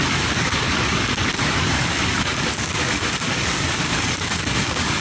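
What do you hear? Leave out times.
Butter sizzling steadily around pieces of oyster mushroom frying in a small metal pot on campfire coals, with a few faint pops and crackles scattered through it.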